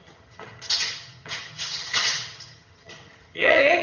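A few short hissing sounds, then about three and a half seconds in a man's voice calls out loudly without words as a ring juggling run ends.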